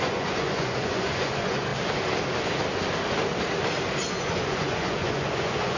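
Elevated subway train rolling past on the steel el structure: a steady loud rumble and clatter of wheels on rails as the cars go by.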